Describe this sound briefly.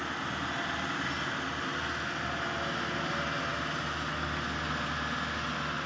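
Caterpillar single-drum vibratory roller's diesel engine running steadily.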